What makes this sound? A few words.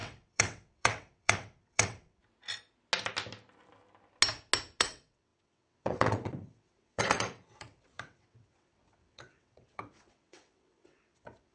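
brake caliper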